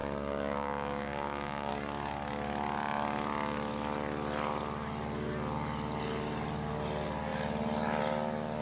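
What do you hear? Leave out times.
A 1940 Stearman PT-17 biplane's radial engine and propeller running steadily in flight, with a droning pitch that drifts slightly up and down as the plane moves across the sky.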